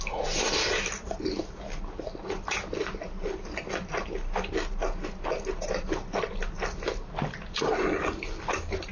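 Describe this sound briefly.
Close-miked eating sounds.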